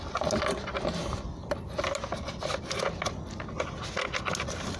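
Irregular plastic clicks, taps and small rattles of Honda N-WGN dashboard trim and wiring connectors being handled as a panel is unplugged and pulled free.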